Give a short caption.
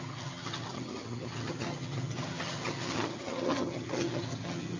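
Clothing and gear rustling with light knocks and clicks on wooden boards as a hunter moves about inside a small wooden hunting blind.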